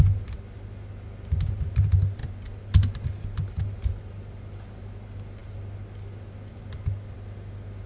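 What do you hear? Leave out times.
Computer keyboard typing in bursts of rapid keystrokes with short pauses in between.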